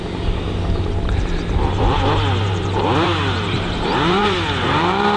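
An engine revving up and down several times, about once a second, over a steady low hum, then settling to a steady pitch near the end.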